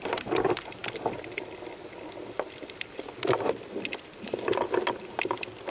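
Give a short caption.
Underwater recording: a faint steady crackle with irregular louder bursts of bubbling and crackling.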